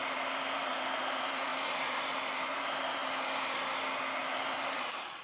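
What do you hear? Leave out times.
Hot air gun blowing steadily, a hiss of air with a faint steady hum from its fan, while heating the phone's frame during reassembly.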